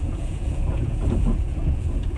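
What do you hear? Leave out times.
Passenger train running along the track, heard from inside the carriage: a steady low rumble of the wheels on the rails, with a few short knocks.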